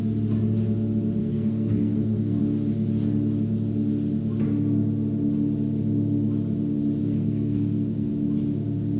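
Several seven-metal Tibetan singing bowls ringing together in overlapping low sustained tones that pulse slowly as they beat against each other, with a few faint light strikes in the first half.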